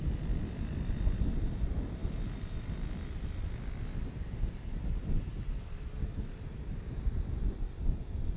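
Riding a motorcycle at speed: wind buffeting the microphone in a heavy, gusting rumble, with the drone of the bike's engine underneath.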